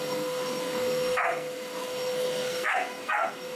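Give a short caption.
Vacuum cleaner running steadily with a constant tone, while a German shepherd puppy barks at it in short bursts of one to four sharp barks, about twenty in all.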